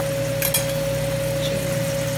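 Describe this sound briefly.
Balls frying in oil in a skillet, a steady sizzle over a constant hum with a steady tone, with a few sharp clicks from metal tongs against the pan.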